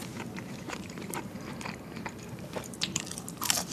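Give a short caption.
Close-miked crunching bites and chewing of freshly fried chicken with a thin, crispy batter. There is a steady crackle of chewing.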